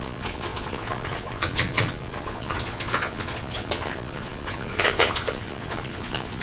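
Wooden chopsticks clicking and scraping against a nonstick pan while stirring udon noodles in simmering curry broth, over a steady low sizzle. A louder clack comes about four and a half seconds in.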